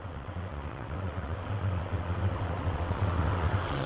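Early Porsche 911's 2.2-litre air-cooled flat-six running as the car drives along, a low rumble that grows louder, with a steady engine note coming through near the end.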